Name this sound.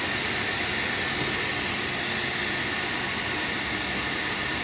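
machine hum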